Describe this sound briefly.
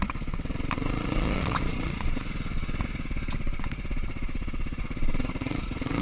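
Dirt bike engines running at low speed.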